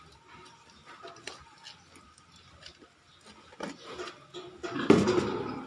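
A plastic chicken drinker being handled and taken apart: light clicks and knocks, then a louder scraping clatter of plastic parts near the end.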